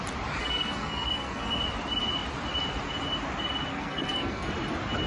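Door-closing warning beeps of a Sydney Trains Waratah double-deck train as its doors slide shut: about ten short high beeps at one pitch, roughly two a second, starting about half a second in and stopping past the middle, over a steady low rumble.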